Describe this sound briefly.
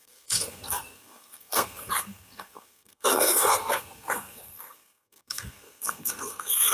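Close-up eating sounds from two people eating with their hands: wet chewing and lip-smacking clicks, coming in short bursts.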